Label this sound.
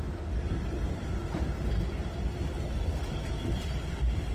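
train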